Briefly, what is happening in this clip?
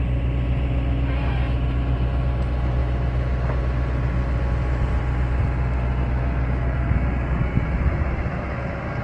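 A heavy vehicle engine running steadily with a low, even hum.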